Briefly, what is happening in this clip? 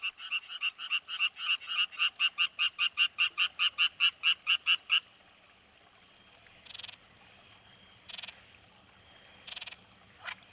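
A frog calling.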